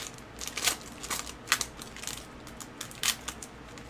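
Foil trading-card pack wrapper being torn open and crinkled by gloved hands: one sharp crackle right at the start, then a scatter of short, softer crinkles and clicks.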